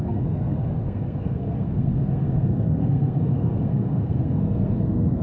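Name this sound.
jet airliner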